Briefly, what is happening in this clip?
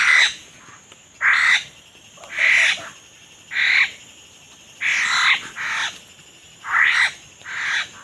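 Repeated harsh animal calls in a bamboo forest.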